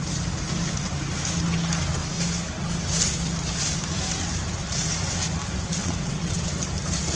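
Steady outdoor background rumble and hiss, with scattered light clicks and rustles. A short falling squeak comes near the end.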